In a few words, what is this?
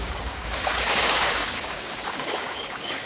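waves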